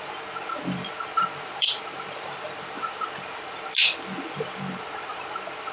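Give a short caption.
Eating chilli crab by hand: about eight sharp, scattered cracks and clicks of crab shell and mouth sounds, with soft sticky squishing of the sauce-covered meat.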